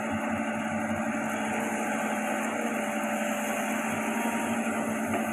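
Hitachi Zaxis 110 excavator's diesel engine running at a steady speed, with a constant drone.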